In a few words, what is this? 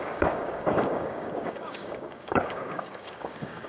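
shotgun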